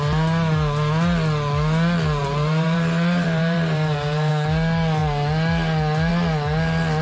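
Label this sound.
chainsaw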